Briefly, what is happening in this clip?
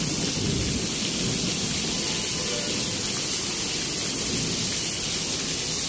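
Heavy rain pouring steadily onto a flooded paved yard.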